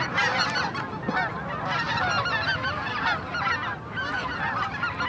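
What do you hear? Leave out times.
A large flock of geese honking in flight.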